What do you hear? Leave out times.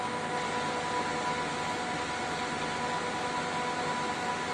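Steady drone of running air-cooled chiller machinery, a constant rushing noise with several held hum tones.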